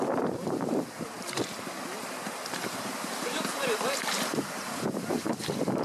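Wind buffeting the microphone, with indistinct talk coming and going.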